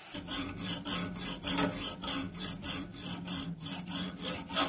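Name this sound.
hand file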